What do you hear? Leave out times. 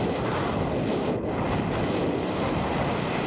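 Steady rush of wind over the microphone of a camera carried through the air under an open parachute canopy during the descent.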